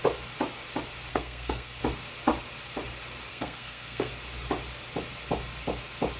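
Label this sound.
clicks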